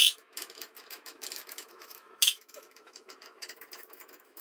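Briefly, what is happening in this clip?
Hand tools clinking and scraping on metal: a hex key being worked in the bolts of a homemade buggy's chain-drive spool bearing carrier. An irregular run of sharp metallic clicks and taps, with two short pauses.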